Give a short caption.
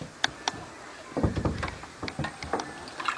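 Hot coffee being poured from a green glazed clay jug into a ceramic cup, with a few light clinks and knocks of pottery being handled.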